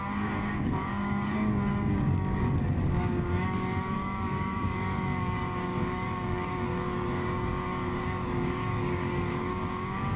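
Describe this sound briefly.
Race car engine heard from inside the cabin, running hard through an ice-track heat race.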